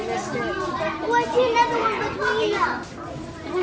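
Chatter of a crowd of onlookers, several voices overlapping, with children's voices among them.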